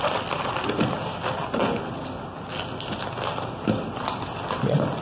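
Crisp lettuce leaves rustling and crinkling as they are rolled up tightly by hand on a wooden cutting board, with a few soft knocks of hands and leaves against the board.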